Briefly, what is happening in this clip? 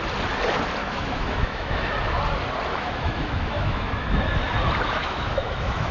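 Water rushing down an open fiberglass water-slide flume, heard close up from a rider sliding through it, with wind buffeting the microphone.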